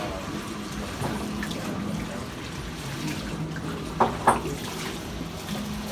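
Water running and splashing into a salon shampoo basin as hair is rinsed, with two short sharp knocks close together about halfway through.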